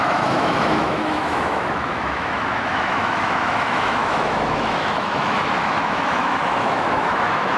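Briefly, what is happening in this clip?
Steady motorway traffic: lorries and cars passing below, with a continuous tyre-and-road rush.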